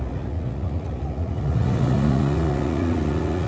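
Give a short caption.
Drag-racing cars' engines at full throttle.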